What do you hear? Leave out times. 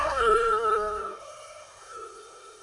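Wolf howling.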